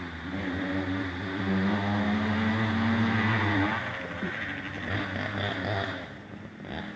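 80cc two-stroke dirt bike engine running around the track, its pitch rising and falling with the throttle. It is loudest about three to four seconds in, then fades away.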